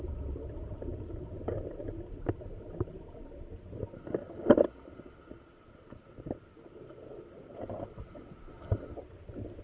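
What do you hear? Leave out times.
Muffled underwater sound of a scuba diver's regulator breathing and exhaled bubbles.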